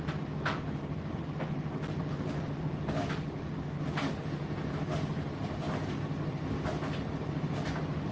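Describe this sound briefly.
Indesit IDC8T3 condenser tumble dryer running mid-cycle: a steady hum from the motor and fans, with irregular clicks and knocks as the load tumbles in the drum.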